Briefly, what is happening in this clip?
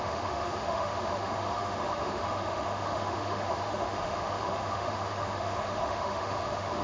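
Steady machine hum: a few constant low and mid tones over an even hiss, unchanging throughout.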